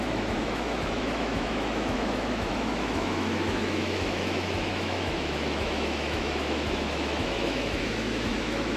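Fast mountain stream rushing over boulders in a steady, unbroken wash of whitewater noise, loud enough to drown out speech.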